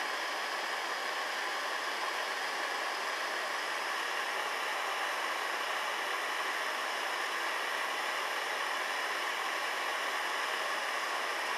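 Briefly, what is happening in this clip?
Handheld gas torch burning with a steady hiss, its flame heating a clogged 3D-printer extruder nozzle toward red hot to burn the plastic out of it.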